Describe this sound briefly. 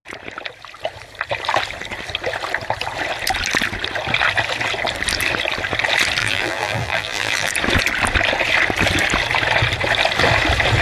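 Water rushing and splashing over a surfboard with the camera on its nose, and wind buffeting the microphone.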